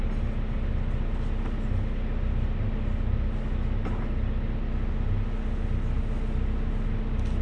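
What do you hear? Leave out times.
Sailboat's inboard engine running steadily under way: a constant drone, with wind rumbling on the microphone.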